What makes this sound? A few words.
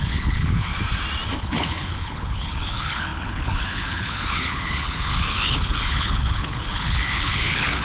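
RC car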